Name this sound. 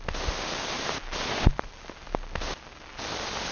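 typewriter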